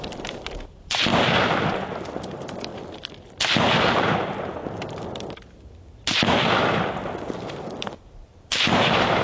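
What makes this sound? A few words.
rifle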